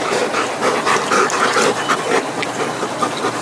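Labrador retriever panting, about four breaths a second.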